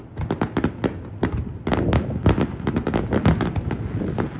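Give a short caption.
Fireworks display.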